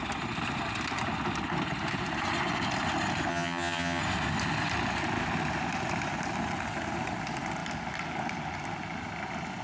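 Power Wheels ride-on toy quad running at turbo speed on a 12-volt lawnmower battery: electric drive motors and gearboxes running and hard plastic wheels rumbling on pavement, with scattered clicks, fading as it rolls away.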